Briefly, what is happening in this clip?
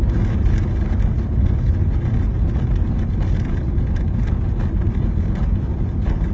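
A car's steady low rumble of engine and road noise while driving, heard from inside the cabin.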